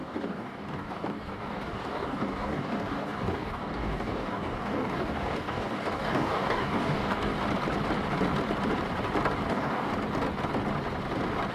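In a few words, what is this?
rain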